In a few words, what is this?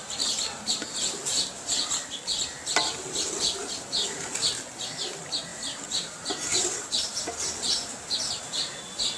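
frying meat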